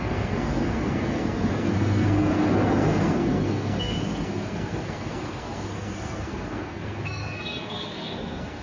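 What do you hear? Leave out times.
Road traffic.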